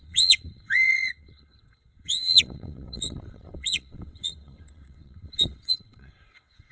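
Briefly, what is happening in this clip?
Shepherd's whistle commands to a working sheepdog: a long series of short, sharp whistled notes, mostly high and arched, with a few lower warbling notes among them.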